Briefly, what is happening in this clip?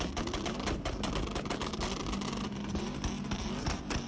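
A pickup truck's modified exhaust is backfiring in a rapid, continuous string of loud bangs and pops over the running engine. The flames from both tailpipes show unburnt fuel igniting in the exhaust.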